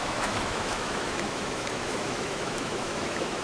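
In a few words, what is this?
river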